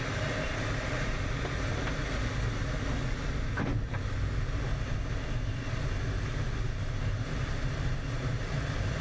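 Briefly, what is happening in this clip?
Steady rush of airflow over a glider's canopy heard inside the cockpit, a deep even rumble with a hiss above it and no engine.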